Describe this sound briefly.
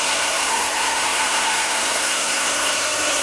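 Festool HK85 track saw with a groove cutter block cutting a rebate along a plywood board, running at a steady pitch.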